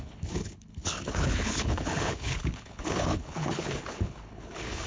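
Rigid foam board insulation being pulled and broken away from a hollow-block foundation wall: a run of irregular scraping and cracking noises, busiest through the middle.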